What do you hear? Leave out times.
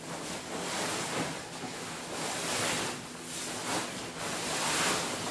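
Fabric Dowco boat cover rustling and swishing as it is unrolled and pulled over the bow of an aluminium boat, in repeated swells of noise.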